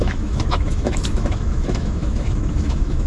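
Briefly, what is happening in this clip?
Newborn puppy suckling at its mother's teat: many small irregular wet clicks and smacks over a steady low rumble.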